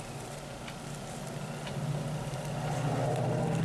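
A low, steady hum that grows gradually louder over the second half, with a few faint ticks from a small plastic bag of acrylic drills being handled.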